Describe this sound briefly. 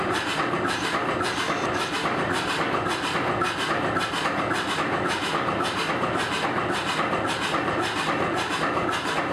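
1925 two-cylinder, 40 hp Brons slow-running tugboat engine running steadily.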